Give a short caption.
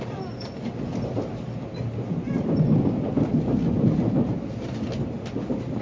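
N700-series Shinkansen train rolling toward the platform at Shin-Ōsaka, heard from inside the passenger car: a steady low rumble with faint clicks of the wheels over rail joints and points.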